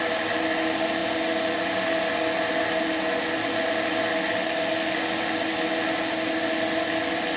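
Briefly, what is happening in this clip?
Tetras ultralight's engine and propeller droning steadily in cruise flight, with the rush of airflow over a camera mounted outside the fuselage.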